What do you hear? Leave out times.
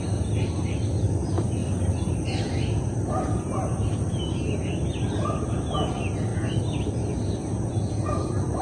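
Background birdsong: small birds chirping.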